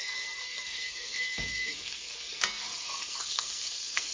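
Steaks sizzling in hot oil in an enamelled cast-iron pan while a metal spatula presses and scrapes them. There is one sharp clank of the spatula against the pan about two and a half seconds in.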